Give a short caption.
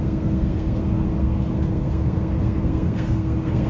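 Frecciarossa 1000 high-speed train running at speed, heard from inside: a steady low rumble with a constant hum.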